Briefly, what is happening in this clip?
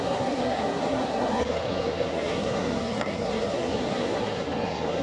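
Kubota mini excavator's diesel engine running steadily, its tone shifting at a few points, with a few light clicks over it.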